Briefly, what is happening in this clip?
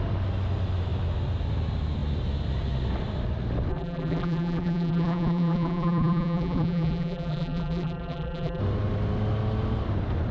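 Kawasaki ZRX1100 inline-four engine running under way at a steady cruise.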